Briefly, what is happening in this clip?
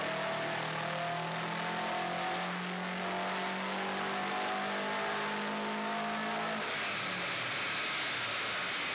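Subaru WRX STI's turbocharged flat-four pulling hard under load on a chassis dyno, its revs climbing slowly and steadily through a long run.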